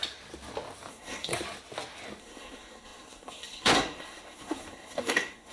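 Cardboard shipping box being torn open by hand: flaps pulled apart with rustling and tearing, and one loud sudden crack about four seconds in.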